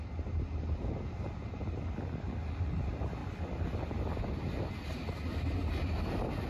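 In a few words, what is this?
freight train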